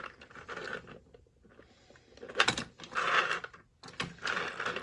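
Two diecast toy cars being shifted and rolled by hand on a plastic turntable: about three spells of plastic-wheel rolling and scraping, with a sharp click about two and a half seconds in.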